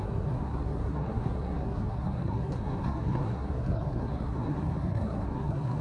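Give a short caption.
Semi-truck cruising at highway speed, heard from inside the cab: a steady low drone of diesel engine and road noise that holds even without change.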